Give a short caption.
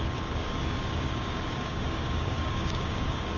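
Steady room hiss with a faint, constant high hum, and a few faint ticks.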